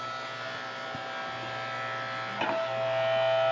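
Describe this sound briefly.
Hydraulic log splitter running with a steady whine while a log cracks and splinters apart under the wedge.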